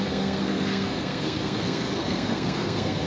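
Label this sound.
factory machinery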